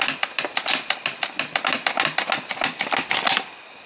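Folded paper origami ghost crackling as its arms are pulled side to side to rock its body: a quick, even run of light paper clicks, about six a second, that stops about three and a half seconds in.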